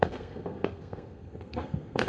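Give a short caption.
Fireworks going off.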